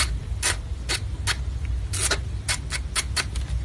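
Short rasping strokes of a small hand file across the cut tip of a surgical stainless steel wire, about two strokes a second and unevenly spaced, smoothing the end so the ear wire won't scratch.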